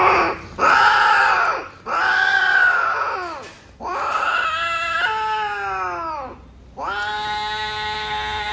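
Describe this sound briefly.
Female cat in heat yowling while being mated, the male gripping her scruff: five long, loud yowls in a row, several dropping in pitch as they end, the last one held on.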